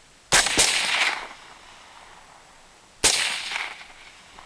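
Rifle shots: a quick pair of sharp cracks a quarter second apart about half a second in, then a single shot about three seconds in, each trailing off in echo.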